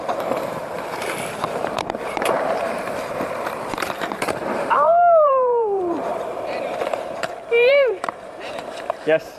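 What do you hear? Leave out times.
Skateboard wheels rolling on concrete with a steady hum, broken again and again by sharp clacks of the board snapping and landing on tricks.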